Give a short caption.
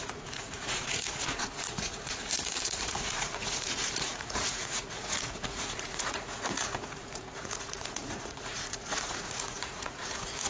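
Close handling noise from a fabric-covered foam helmet cheek pad and thin communicator wires being worked through it.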